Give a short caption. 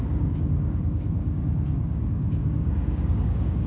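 City bus running along a street, heard from inside the cabin: a steady low engine and road rumble that swells and eases slightly with speed.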